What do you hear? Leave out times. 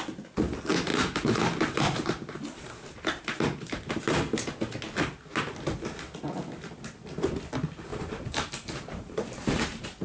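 A cardboard carton being opened and handled: the flaps and an inner box scrape, rustle and knock against it in irregular bursts.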